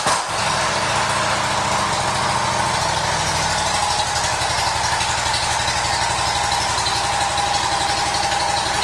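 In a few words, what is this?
motorcycle engine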